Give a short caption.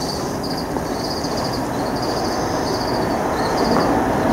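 Crickets chirping.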